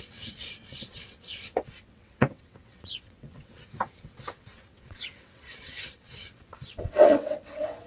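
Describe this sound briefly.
A long thin wooden rolling pin rubbing and rolling over a sheet of flatbread dough on a cloth, in repeated soft scraping strokes with a few light knocks of wood.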